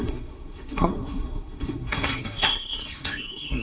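A person getting up and leaving the room: a sharp knock at the start and another about a second in, then a run of short, high, falling squeaks from a door being opened.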